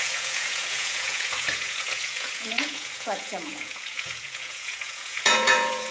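Chopped ginger and curry leaves frying in hot oil in a metal wok, an even sizzle that slowly fades. A little past five seconds in, a steel plate knocks against the wok with a loud ringing clang as chopped green chillies are tipped in.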